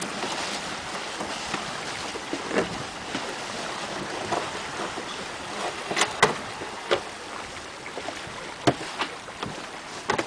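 Wind buffeting the microphone and water rushing past a sailing yacht's hull, with a steady rush throughout. Scattered sharp knocks and clicks, about half a dozen, stand out from the rush.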